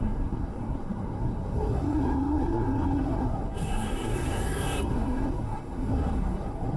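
Royal Enfield Himalayan single-cylinder motorcycle engine running at road speed, with wind and road noise. About three and a half seconds in, a horn sounds once for just over a second.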